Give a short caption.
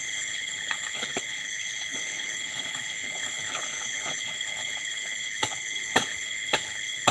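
Steady high-pitched trilling of night insects.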